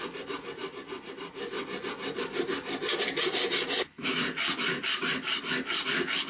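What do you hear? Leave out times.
Flat metal file rasping across a flintlock pistol's wooden stock in quick, continuous back-and-forth strokes, shaping the wood.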